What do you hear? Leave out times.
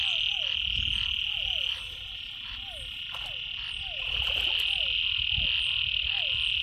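A chorus of frogs calling from flooded ground.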